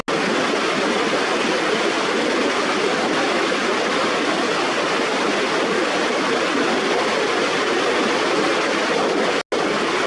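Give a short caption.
Small waterfall pouring over a raised rubber weir on an irrigation intake: a steady rushing of falling water, broken by three momentary dropouts in the sound.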